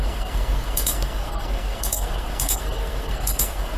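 A handful of sharp computer mouse clicks, spaced irregularly, two of them close together near the end, over a steady low hum.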